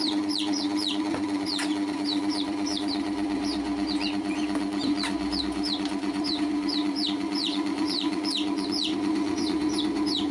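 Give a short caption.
Baby chicks and a duckling peeping without pause.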